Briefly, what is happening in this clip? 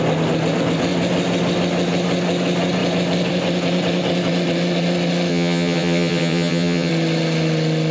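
Single-turbo 360-cubic-inch diesel hot stock pulling tractor at full throttle through a pull.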